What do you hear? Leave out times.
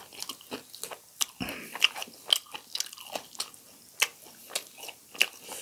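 Close-miked eating of whole roasted chicken and raw cucumber slices: a steady run of crunchy bites and wet chewing, full of quick crackly clicks.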